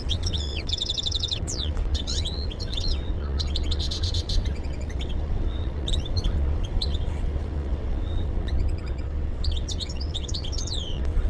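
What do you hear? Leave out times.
European goldfinch singing: rapid twittering phrases of high, fast-sliding notes, coming in bursts with short pauses between them, over a steady low rumble.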